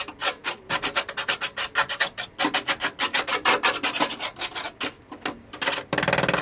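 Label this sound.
scraping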